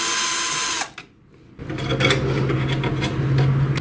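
Electric screwdriver whirring steadily as a screw is backed out, stopping abruptly about a second in. It is followed by quieter light clicks over a faint low hum.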